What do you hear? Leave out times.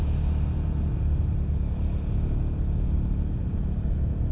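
Honda PCX scooter riding along at a steady speed: the single-cylinder engine drones at an even pitch over a low rumble, with no revving up or down.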